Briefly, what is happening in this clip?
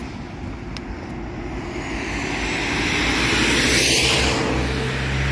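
Road traffic: vehicles driving past on a multi-lane road.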